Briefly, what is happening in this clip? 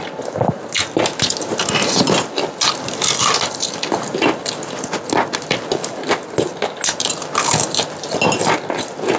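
Close-miked crunching bites and chewing of crispy Kyochon Real Fried chicken.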